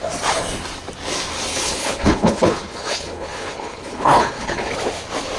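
Portable stainless-steel tent wood stove being handled, with stovepipe sections packed inside it: a few light metal knocks and clunks amid quiet rustling, the loudest about three-quarters of the way through.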